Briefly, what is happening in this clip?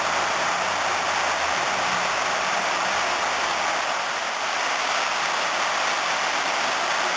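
Heavy downpour of rain, a loud, steady hiss.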